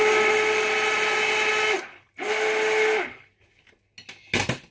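Stick blender running in two bursts, a long one and then a shorter one, in a bowl of cold-process soap batter, blending it up. A single sharp knock near the end.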